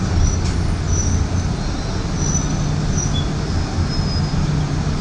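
Ride noise inside a moving articulated bus: a steady low hum from the drive and road, with a few faint short high squeaks.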